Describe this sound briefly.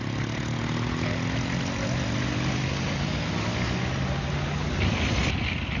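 Lockheed L-1049 Super Constellation's four Wright R-3350 radial piston engines running at low taxi power, a steady drone whose several engine tones drift in and out of step with one another.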